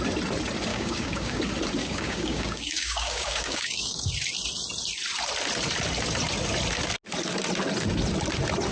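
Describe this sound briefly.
Dried corn kernels being shelled by hand off the cob, pattering and rattling into a woven bamboo tray as a dense run of small clicks.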